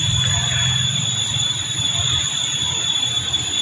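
Steady background hum with a thin, constant high-pitched tone and faint hiss; no distinct sound event.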